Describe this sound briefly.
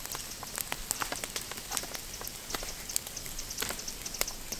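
Wood campfire crackling, with many sharp snaps and pops.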